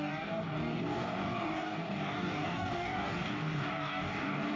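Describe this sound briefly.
Two drift cars battling in tandem: engines revving hard, their pitch rising and falling, over tyres skidding and squealing.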